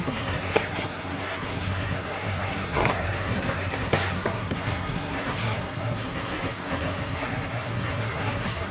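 Felt-tip marker writing in cursive on paper: faint scratching of the pen strokes with a few small ticks, over a low steady hum.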